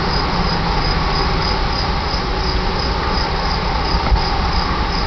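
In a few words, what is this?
cricket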